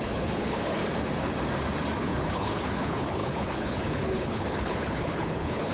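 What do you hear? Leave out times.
A mixed freight train of boxcars and refrigerated cars rolling steadily past, with continuous wheel-on-rail noise that swells and eases slightly as the cars go by.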